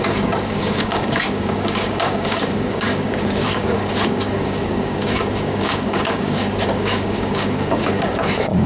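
CPU cooler mounting screws being undone by hand, giving irregular sharp clicks and rubbing, a few a second, over a steady low hum. The cooler is being loosened to test whether tightening it down onto the socket is what stops the motherboard from booting.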